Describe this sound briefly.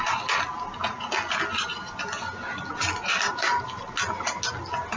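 Light, irregular clicks and taps of small packaged items and packaging being handled, over a faint steady tone.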